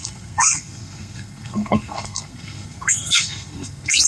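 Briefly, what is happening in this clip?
Young macaque monkeys giving many short, high-pitched squeals and screeches, some rising and falling in pitch.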